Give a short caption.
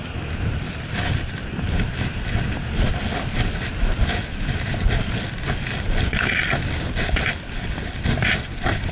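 Footsteps walking on wet stone paving and cobblestones, with a low rumble on the microphone and a few sharper knocks among many small irregular clicks.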